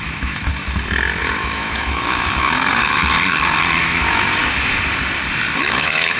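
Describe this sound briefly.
Motocross dirt bike engine revving up and down as it is ridden round a dirt track, heard from the bike itself, with wind rumbling on the microphone.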